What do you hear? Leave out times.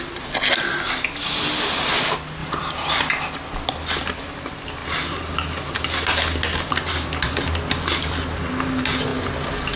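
A person chewing a mouthful of soft pie filling and mash, with small wet mouth noises and scattered short clicks.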